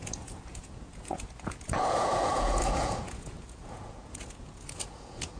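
Bare stranded copper wires and braided shielding from a stripped HDMI cable being handled: quiet rustling and small clicks, with one louder noise lasting about a second, starting about one and a half seconds in.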